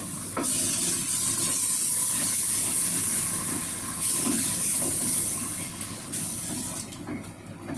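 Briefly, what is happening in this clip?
A blended vegetable mixture hits hot oil in a steel stockpot and sizzles loudly at once. The sizzle slowly dies down.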